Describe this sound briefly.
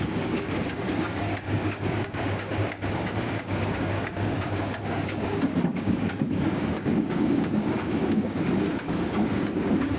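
Sardar Engineering oil expeller (screw press) running steadily while pressing oilseed.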